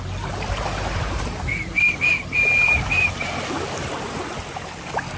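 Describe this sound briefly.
Small waves lapping gently on a sandy shore, with a steady wash of water and wind noise.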